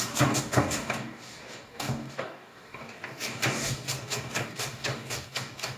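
Kitchen knife rapidly chopping onion on a wooden chopping board: quick, even taps of the blade against the board, about five a second, with a short lull between about two and three seconds in.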